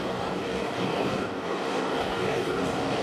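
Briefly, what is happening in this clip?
A train running along the track, heard from the open side of the train: steady rumble and rolling noise of steel wheels on rail, with a few louder clatters over rail joints.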